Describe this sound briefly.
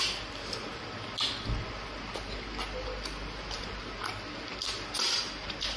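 Close-up mukbang eating sounds of fufu and egusi soup eaten by hand: sharp, wet mouth smacks and clicks while chewing, about ten of them at irregular intervals.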